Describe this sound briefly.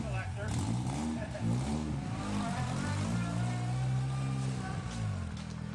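Nissan 200SX engine running loud through a straight vertical exhaust stack (a "fart cannon") poking up through the hood.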